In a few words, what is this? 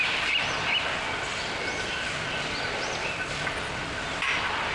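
hammer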